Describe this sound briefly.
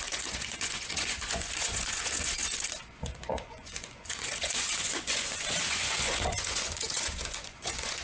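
Clear plastic bags of diamond-painting drills crinkling and rustling as they are handled and turned over, in irregular spells with brief pauses.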